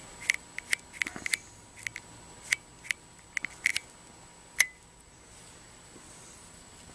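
A run of short, sharp clicks at an uneven pace for about five seconds, the loudest near the end of the run, over a faint steady hum.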